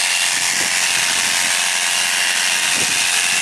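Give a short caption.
Electric sheep-shearing handpiece running steadily with an even high whine while wool is shorn off a sheep.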